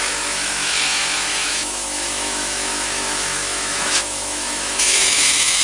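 An electric motor spins a cloth buffing wheel with a steady hum while a yellow plastic screwdriver handle is pressed against it and polished, the wheel hissing as it rubs. The hiss gets louder about four and a half seconds in, as the handle is worked harder against the wheel.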